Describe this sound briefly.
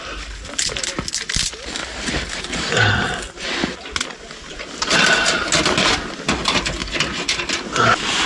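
Scattered clicks, knocks and rustling of gear being handled, irregular and with no steady running sound.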